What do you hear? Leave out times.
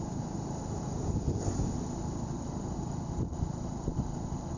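Honda Win 100's single-cylinder four-stroke engine running steadily as the motorcycle is ridden.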